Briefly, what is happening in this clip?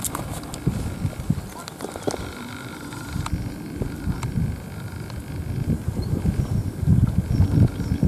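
Wind buffeting the microphone outdoors.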